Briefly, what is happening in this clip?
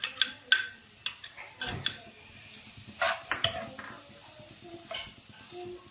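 A steel spoon scraping and clinking against a bowl and a frying pan as chopped carrot is tipped into sliced onions frying in coconut oil and stirred, over a faint sizzle.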